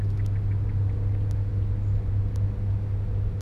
Chooz, centrale nucleaire - nuclear plant
Chooz, centrale nucléaire - nuclear plant
Chooz, France, 30 July 2011